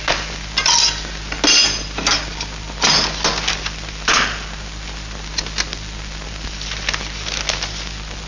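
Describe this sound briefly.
Stainless-steel tiffin carrier being handled on a table.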